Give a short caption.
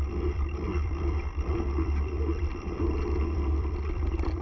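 Mountain bike rolling fast down a gravel trail: a loud, steady rush of wind buffeting the handlebar-mounted camera's microphone over the rumble of tyres on gravel, with scattered clicks and rattles from the bike.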